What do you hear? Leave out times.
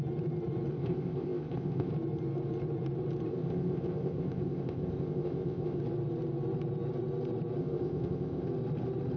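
An electric bike with a TOSEVEN DM01 mid-drive motor riding on a paved path.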